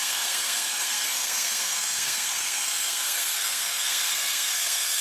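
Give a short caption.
Handheld angle grinder with an abrasive disc running against a steel knife blade cut from a chainsaw bar, grinding the edge in a steady hiss.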